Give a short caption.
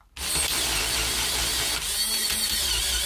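Electric motors of a Mould King 13144 Tatra T813 brick-built model running its plastic gear drivetrain in neutral: a steady whirring with a wavering high whine and a few clicks.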